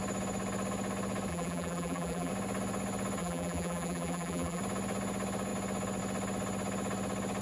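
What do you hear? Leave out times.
Baumatic BDI1485D4E washer dryer running, a steady motor hum with fainter high whining tones, unchanging throughout.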